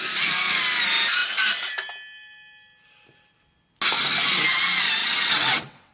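Cordless circular saw cutting through wooden decking boards. It is released about one and a half seconds in and spins down with a fading whine. It starts again abruptly about four seconds in, runs for nearly two seconds and stops.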